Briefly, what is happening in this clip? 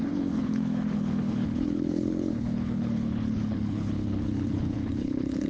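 A 190cc single-cylinder four-stroke pit bike engine runs under load while ridden. Its pitch repeatedly climbs as it accelerates and drops back at each gear change or roll-off of the throttle.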